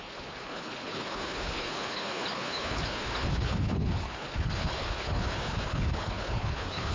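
Outdoor ambience of wind and surf on a rocky sea shore: a steady hiss. From about halfway through, wind gusts buffet the microphone in low rumbles.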